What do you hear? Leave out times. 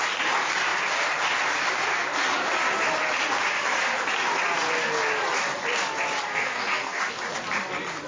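An audience applauding steadily, a dense continuous clapping throughout.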